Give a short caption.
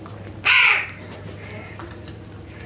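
House crows calling.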